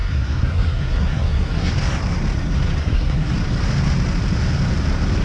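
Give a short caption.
Wind buffeting the microphone of a moving motorcycle, over the steady running of a Honda VFR800's V4 engine.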